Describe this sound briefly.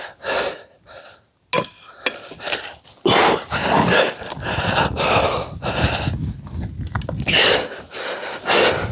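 A person breathing hard close to the microphone, heavy panting breaths in an uneven run, broken by a short pause.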